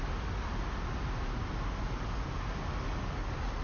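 Loud, steady rush of wind and aircraft engine noise in a skydiving plane's cabin with the jump door open on jump run.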